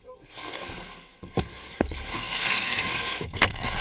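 Kayak hull being dragged over dry ground: a steady scraping and grinding that starts about half a second in and grows louder, with several sharp knocks as the hull bumps over the ground.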